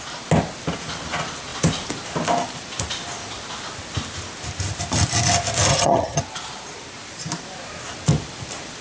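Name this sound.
knife chopping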